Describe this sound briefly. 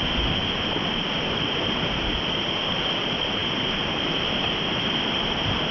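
Loud, steady rush of whitewater in river rapids, heard close to the water.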